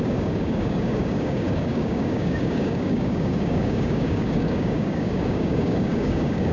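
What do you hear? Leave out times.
Freight train of coal hopper cars rolling past, a loud, steady rumble of steel wheels on the rails.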